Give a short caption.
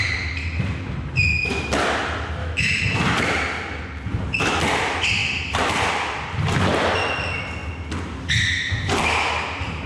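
Squash rally.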